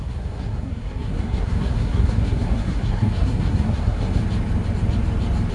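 Steady low hum inside a car cabin, with a faint, quick, rhythmic rasping that grows a little louder about a second in.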